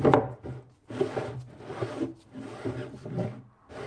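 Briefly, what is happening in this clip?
Cordless drill-driver driving screws into plywood, the motor running in short bursts with knocks and handling of wood and clamps in between.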